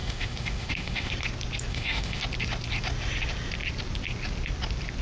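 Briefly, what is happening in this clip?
A cat chewing a slice of ham, making many small, irregular clicks of chewing, over a steady low hum.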